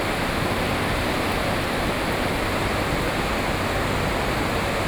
安農溪, 三星鄉大隱村 - Under the bridge
Sound streams, Under the bridge, Small village, Traffic Sound
Sony PCM D50+ Soundman OKM II
Yilan County, Sanxing Township, 大埔, 25 July 2014